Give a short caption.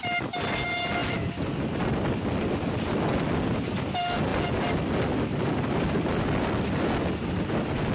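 Train running at speed, heard from a passenger coach at an open window.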